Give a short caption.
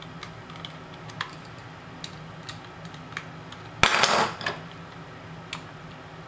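Metal clinking from a Phillips screwdriver backing the screws out of a laptop hard drive's steel caddy on a stone countertop: light ticks throughout, with about five louder clatters of metal on stone.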